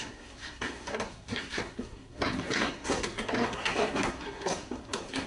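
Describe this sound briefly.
Stock front bumper of a Land Rover Discovery Series II being tugged and slid forward off its mounting brackets.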